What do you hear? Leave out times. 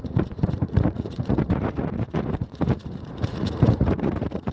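Wind buffeting the microphone with a dense run of irregular knocks and rattles from a Xiaomi M365 electric scooter riding fast over rough, broken pavement.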